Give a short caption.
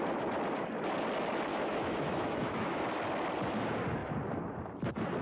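Heavy battle gunfire.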